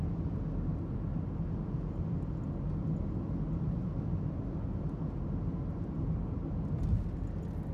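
Steady road noise inside a moving car's cabin, tyres and engine giving a low, even rumble, with a small bump about six and a half seconds in.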